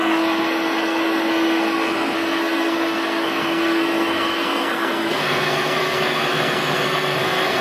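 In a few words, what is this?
stand mixer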